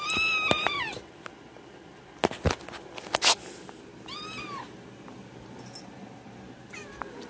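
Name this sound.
cat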